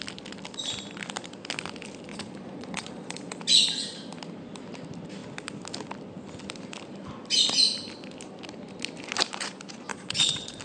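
Foil Pokémon booster pack crinkling and rustling as it is handled and pulled at, with louder tearing crackles about three, seven and ten seconds in; the pack is hard to open.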